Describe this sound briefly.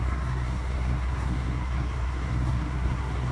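River ferry's engine running steadily, a deep, even drone heard from on board.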